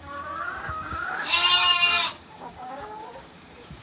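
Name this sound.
chicken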